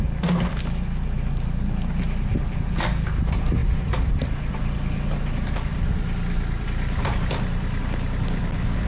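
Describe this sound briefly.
Mini excavator's diesel engine running steadily under load as it digs and moves earth, with several sharp knocks along the way.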